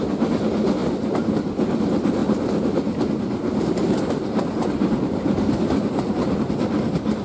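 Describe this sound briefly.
A steam-hauled passenger train running along the line, heard from the carriage window: a steady rumble of the coaches' wheels on the rails, with scattered clicks over the rail joints.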